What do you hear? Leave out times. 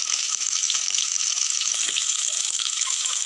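Fish pieces sizzling steadily in hot mustard oil in a wok, with scattered small crackles. The pieces are fried reddish-brown and almost done.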